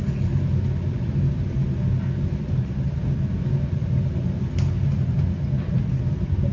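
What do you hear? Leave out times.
Steady low mechanical rumble with a droning hum and a faint click or two.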